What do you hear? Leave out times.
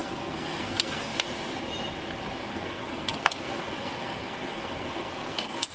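Chicken pieces frying and sizzling in a large metal kadai while a metal spatula scrapes and knocks against the pan as they are stirred.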